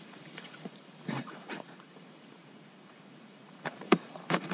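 A few short knocks and rustles from an ice angler handling his winter rod and clothing while jigging. The sharpest and densest cluster comes about four seconds in, as he strikes at a bite.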